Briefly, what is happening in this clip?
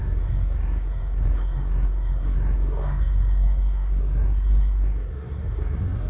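Heavy truck's diesel engine and road rumble heard from inside the cab while driving, a loud, steady low drone that eases down in steps later on as the truck slows.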